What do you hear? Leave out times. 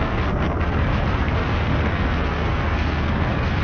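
Motorcycle engine running steadily at road speed under a heavy rush of wind on a bike-mounted camera's microphone.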